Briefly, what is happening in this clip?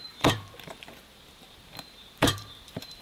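A knife cutting up a whole raw chicken on a wooden board, with irregular sharp knocks of the blade against the board.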